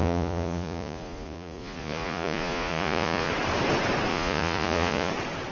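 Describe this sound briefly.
Ocean surf: waves breaking and washing up onto a beach.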